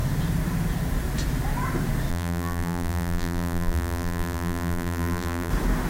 Room Ambience
Ambience, Bedroom, Indoors, Room